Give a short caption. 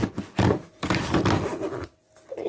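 Phone-microphone handling noise: irregular rustling and scraping with a few dull bumps.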